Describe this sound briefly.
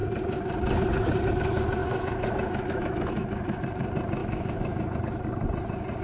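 Small outboard motor running at low speed on an aluminum boat. A steady hum whose pitch shifts a little a few times.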